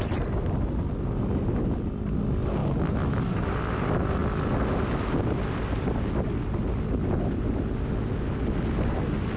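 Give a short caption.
Steady wind buffeting on the microphone of a camera mounted on a Yamaha WR250X motorcycle riding at road speed, with the bike's single-cylinder engine running underneath.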